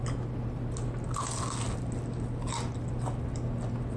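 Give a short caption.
Close-miked chewing and biting of crispy fried chicken: irregular crunchy bites and wet mouth clicks.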